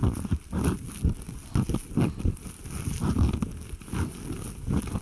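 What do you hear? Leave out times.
ASMR ear cleaning.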